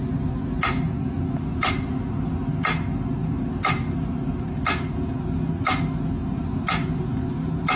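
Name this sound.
metronome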